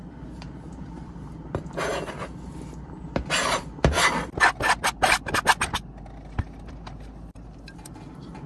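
Chef's knife blade scraped across a plastic cutting board, pushing chopped cilantro off into a pot: one short scrape, then about a second later a quick run of about eight short scraping strokes.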